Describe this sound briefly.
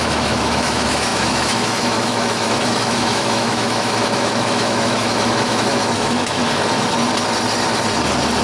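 Homemade grinder machine running steadily while shredding cell phones, MP3 players and toys.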